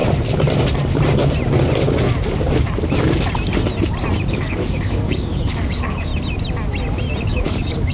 Le soleil se couche derrière la montagne de la Charvaz, au bord du lac du Bourget quelques promeneurs empruntent le chemin au fil e l'eau les pas font crisser les graviers, quelques jeunes grèbes piaillent sur le lac.
France métropolitaine, France